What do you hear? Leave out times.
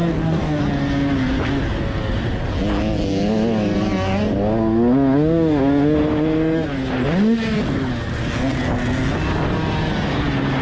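Dirt bike engine at racing revs, its pitch climbing and dropping again and again as the throttle opens and closes through the gears, with wind rushing over the microphone.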